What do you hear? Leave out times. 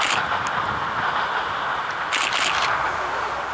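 Distant diesel railcar running away along the track, a steady rolling hiss that slowly fades.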